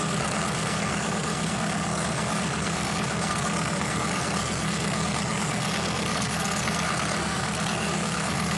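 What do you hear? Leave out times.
CAC Boomerang fighter's Pratt & Whitney Twin Wasp radial engine idling steadily after start-up, a deep even running note with a thin high whine over it.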